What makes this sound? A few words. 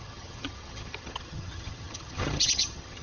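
bird calls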